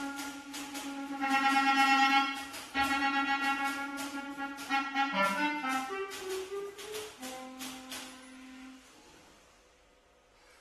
Centralna Postaja, Koroška cesta, Maribor - sonic fragment from performance Bič božji
Maribor, Slovenia